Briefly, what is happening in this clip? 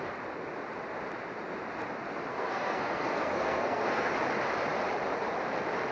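Steady rush of wind over the microphone of a camera mounted on a bicycle descending at speed, mixed with road noise.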